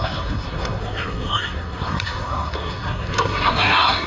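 Slowpitch softball bat hitting the ball: a single sharp crack about two seconds in, followed a little over a second later by a fainter knock, with players' voices and shouts around it over a steady low rumble.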